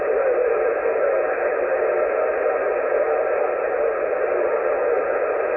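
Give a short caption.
Shortwave voice reception on a Yaesu FT-991A tuned to 7.167 MHz in the 40-metre band, with the thin, narrow sound of single-sideband radio.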